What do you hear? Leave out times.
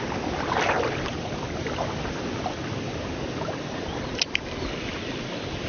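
Rushing water of a shallow stream running over rapids.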